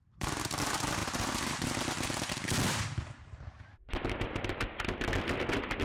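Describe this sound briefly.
Long chain of firecrackers going off.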